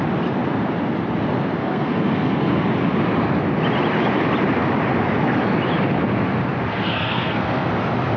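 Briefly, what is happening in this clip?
Steady rushing of wind buffeting the microphone, mixed with ocean surf.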